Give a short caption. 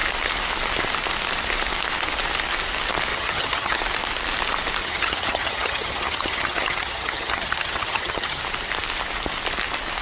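Steady rain.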